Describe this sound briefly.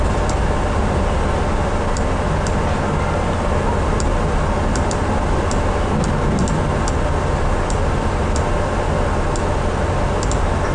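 Computer mouse clicking: light, sharp clicks at uneven intervals, about twenty in all, over a steady low hum and room noise.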